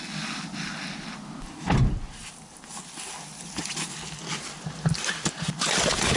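One loud thump about one and a half seconds in, then near the end a burst of rustling as a sleeping bag is shoved in through a rooftop tent's fabric door.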